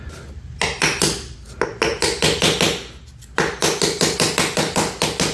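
Small hammer tapping the metal end cap of a John Deere X340 starter motor down onto its housing to seat it during reassembly. A quick run of light, sharp taps, about four to five a second, with a short pause near the middle.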